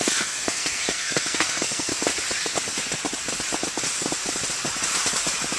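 Skis sliding over granular spring snow: a steady hiss with many quick, irregular scrapes and clicks.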